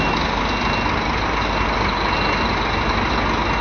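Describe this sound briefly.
Pink Scania truck's diesel engine running steadily.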